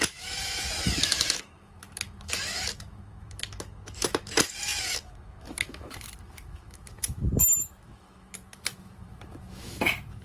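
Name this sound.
power screwdriver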